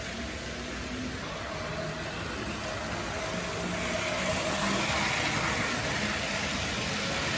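Electric model trains running on a layout: a steady hum and whir of small motors with wheels rolling on track, growing louder about halfway through as a larger-scale model freight train rolls past close by.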